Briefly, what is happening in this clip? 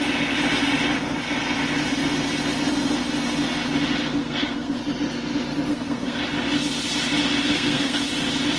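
Hot air rework station blowing: a steady hiss of air over a constant fan motor hum, the hiss swelling and falling back several times, as it heats the flux-coated solder joints of a micro USB port on a circuit board.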